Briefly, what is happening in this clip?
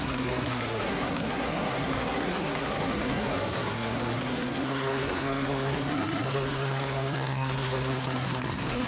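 Extra 300 aerobatic plane's six-cylinder Lycoming engine and propeller during aerobatics, heard on board over wind noise.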